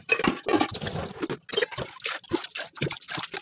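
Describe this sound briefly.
Wet, splashy handling of flour dough and water in a steel plate: a quick, irregular run of short squelches and splashes as the dough is worked by hand.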